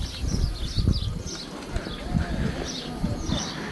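Small birds chirping, many short calls in quick succession, over a low outdoor rumble.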